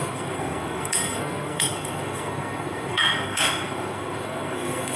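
Metal spoon clinking against a plate and a dry griddle pan as whole spices are scraped off onto it: four short clinks, two around a second or two in and two close together past three seconds, over a steady faint hiss.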